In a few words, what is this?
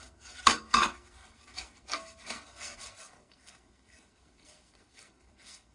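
hand tool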